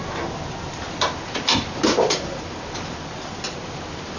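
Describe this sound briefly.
Light, irregular clicks and taps in three short bunches: a cat's claws and paws on a wooden wall shelf.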